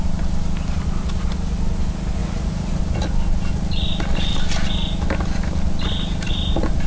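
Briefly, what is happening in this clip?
Hands rubbing chili spice paste into whole raw fish on a steel tray: soft wet rubbing with scattered light taps and clicks.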